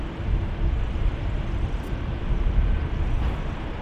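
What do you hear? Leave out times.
Airbus A320neo jet engines at takeoff power during the takeoff roll and lift-off, a steady jet roar with wind buffeting the microphone in heavy gusts.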